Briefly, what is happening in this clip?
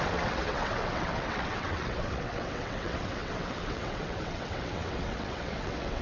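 Thermal spring water gushing from a spout in a stone wall into a pool.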